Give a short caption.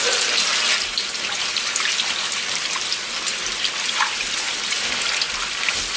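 Tomato paste frying in plenty of hot oil in a large aluminium pot while being stirred with a wooden spoon.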